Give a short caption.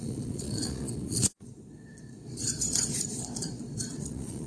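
Small packet of wicks crinkling and rustling in short bursts as the wicks are handled and pulled out, over a steady low hum.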